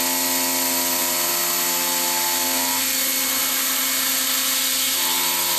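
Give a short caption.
CNC milling machine chamfering the edge of a metal clamp.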